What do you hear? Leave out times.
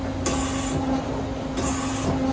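Daewoo Puma 240 MSB CNC turning center running with a steady hum.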